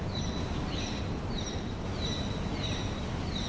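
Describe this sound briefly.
A bird calling.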